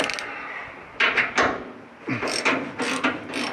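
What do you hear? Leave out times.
Ratchet spanner clicking as it is worked back and forth. Two short runs of clicks come first.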